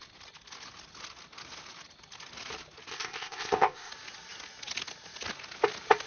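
Plastic and paper food packaging crinkling and tearing as it is cut open and sausages are unwrapped by hand. A few sharp clicks stand out about three and a half seconds in and twice more near the end.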